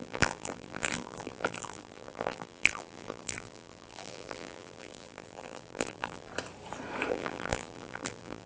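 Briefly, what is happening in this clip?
Close-miked eating of a chocolate-topped Krispy Kreme waffle donut: bites and chewing with soft crunches and wet mouth sounds.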